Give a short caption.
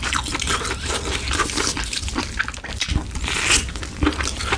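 Close-miked eating of steamed snow crab: wet chewing and crunching, with clicks and scrapes of chopsticks working meat out of the crab leg shells.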